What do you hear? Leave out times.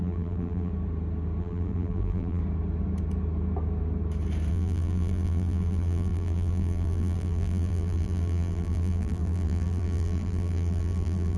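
Engine-driven welding machine running with a steady low drone.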